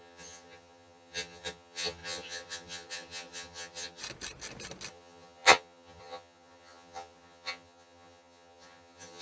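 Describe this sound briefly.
Hand tools and metal parts of an old McCulloch chainsaw being worked during disassembly.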